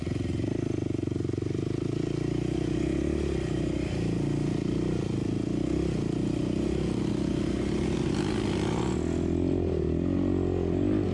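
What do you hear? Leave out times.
Sport quad engine running steadily while riding.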